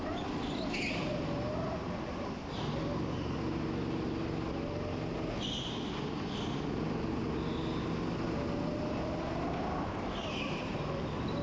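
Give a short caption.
Racing go-kart engines running on board a kart in traffic, the engine pitch rising and falling continually as the karts speed up and slow for corners, with several engines heard at once.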